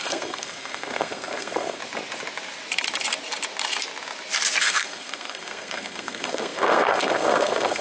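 Scattered light clicks and rustles of a gloved hand working a fitting at a car engine's oil drain, with a louder burst of handling noise about six and a half seconds in.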